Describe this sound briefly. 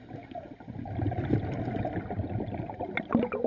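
Scuba regulator breathing heard underwater.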